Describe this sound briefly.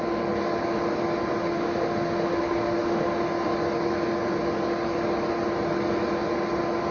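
Steady background hum with a faint hiss, holding two constant tones and no separate sounds.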